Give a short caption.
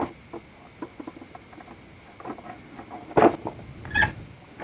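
Hard plastic headlight parts of a Honda Vario 150, a new clear headlight lens and the front headlight cover, handled and pressed together by hand: scattered light clicks, knocks and scratchy rustles of plastic on plastic at irregular intervals.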